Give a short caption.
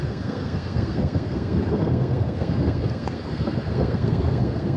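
Wind buffeting the microphone.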